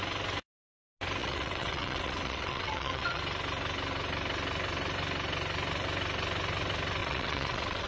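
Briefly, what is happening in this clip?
Diesel car engine idling steadily while it runs on purging cleaning fluid fed from a hanging bottle, to flush out its fuel system.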